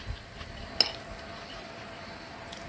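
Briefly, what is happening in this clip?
A metal spoon clinking against a plate of rice, about five sharp clinks spread out.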